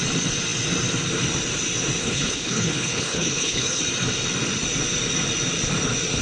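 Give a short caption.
A steady hiss runs throughout. Two faint clicks late on come as a knife works at fish on a plate.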